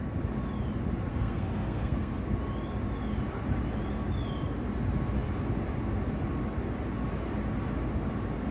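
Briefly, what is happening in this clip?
Fire trucks' diesel engines running steadily at the scene: a dense, even rumble with a low hum and a thin steady whine.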